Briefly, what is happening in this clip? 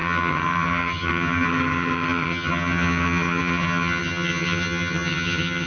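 Suzuki RM-Z250 four-stroke single-cylinder dirt bike engine under hard throttle, its pitch climbing and falling again and again as the rider accelerates, shifts and backs off over rough ground.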